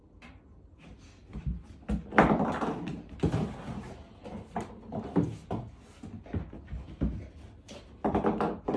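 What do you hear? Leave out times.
A Weimaraner playing rough with a bread roll on its cushion: thumps and scuffling as it rolls, pounces and tosses the roll, with short bursts of vocalising now and then.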